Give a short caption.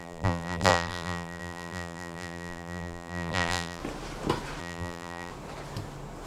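Tram door-closing warning.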